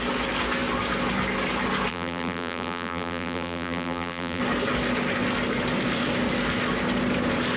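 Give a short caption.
Cooling water pouring steadily from a return pipe and splashing into a tank.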